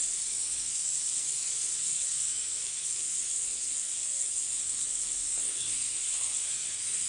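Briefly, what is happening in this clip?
Marinated chicken tikka legs sizzling on a hot, oiled ridged grill pan as they are laid on: a loud, steady hiss.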